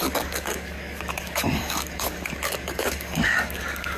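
Duct tape being pulled off the roll and wrapped tight around a hose coupling: a string of small sharp crackles and clicks over a faint steady low hum.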